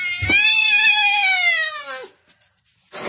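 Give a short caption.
Domestic cat yowling: a long, steady, low moan.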